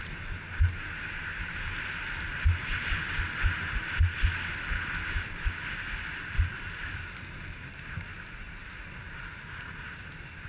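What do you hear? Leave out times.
Skis sliding over packed snow, a steady scraping hiss.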